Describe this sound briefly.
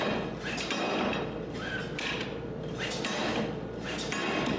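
Power hammer pounding a red-hot bar of railroad-car spring steel in a rounding die.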